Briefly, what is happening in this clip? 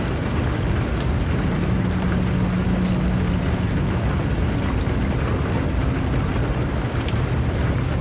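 Steady rain falling on grass, with scattered single drops ticking through the hiss.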